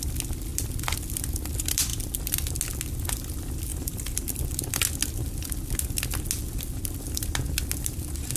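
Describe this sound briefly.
Wood fire burning in a fireplace.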